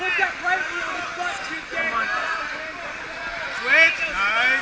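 Several voices shouting and calling out over each other, with a louder shout about four seconds in.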